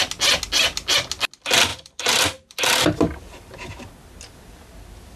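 Cordless impact driver sinking a screw into wood in a rapid, uneven series of short bursts, which stop about three seconds in.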